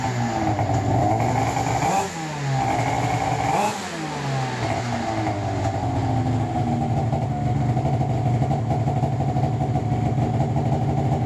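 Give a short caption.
2002 Arctic Cat ZR 800's freshly rebuilt two-stroke twin idling on a stand during an on-stand break-in heat cycle.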